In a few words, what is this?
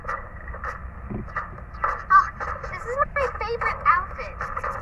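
speech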